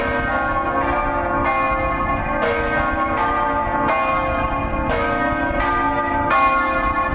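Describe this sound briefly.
Swinging church bells rung in the Friulian style, heard close up in the belfry.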